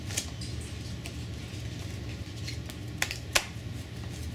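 Playing cards handled in the hands as the deck is squared and cut, giving a few light clicks and ticks, the two sharpest close together about three seconds in, over a steady low hum.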